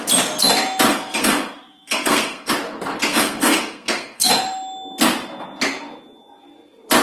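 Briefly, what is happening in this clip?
A 1975 Gottlieb Pin Up electro-mechanical pinball machine in play: repeated bursts of sharp clacking from its flippers, coils and score reels, with short ringing bell-like tones among the clacks as the ball scores.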